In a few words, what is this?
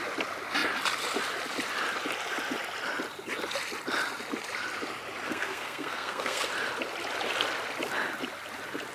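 water splashing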